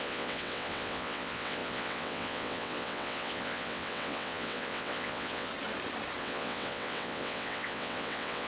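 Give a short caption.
Steady rush of water at a canal lock, an even hiss with no break.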